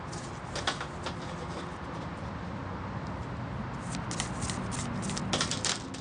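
An oracle card deck being shuffled by hand, with several short sharp card slaps and clicks, about half a second in and again around four to five and a half seconds in. A steady low background hum runs underneath.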